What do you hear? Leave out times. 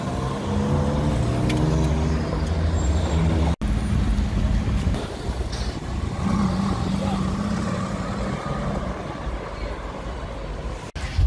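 A car engine accelerating hard past the camera in city traffic.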